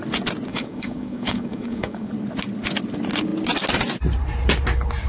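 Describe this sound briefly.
Kitchen knife chopping on a wooden cutting board, slicing red chilli and ginger: irregular knocks of the blade against the board.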